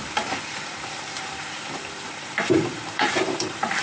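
Bottle gourd mash being stirred in a pan on the heat. A faint steady sizzle runs under it, and a few louder scrapes and knocks of the utensil against the pan come about two and a half seconds in.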